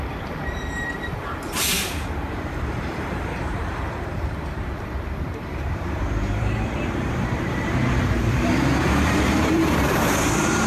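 Nova Bus LFS articulated city bus. There is a short sharp hiss of released air from the bus's air system about one and a half seconds in. Then its engine grows louder as the bus drives past close by, with a rising whine near the end as it pulls away.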